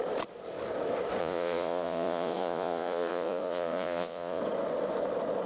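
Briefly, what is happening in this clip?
Skateboard wheels rolling over rough asphalt: a steady rolling rumble.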